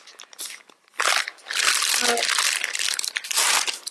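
Thin clear plastic bag crinkling and rustling in bursts as hands pull it open, starting about a second in.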